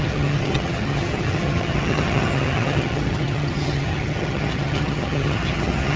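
Steady outdoor background noise with a low rumble, unchanging throughout.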